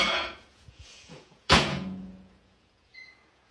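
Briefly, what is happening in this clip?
Countertop microwave oven being loaded and started: a few knocks and two loud bangs as the cup goes in and the door is shut.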